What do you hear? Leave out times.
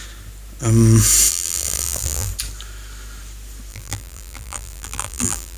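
Keys being pressed on a computer keyboard: sparse, irregular clicks while logging in.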